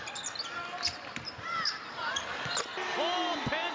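A basketball bouncing on a hardwood court during live game play: a few sharp bounces under a second apart, with short high squeaks mixed in.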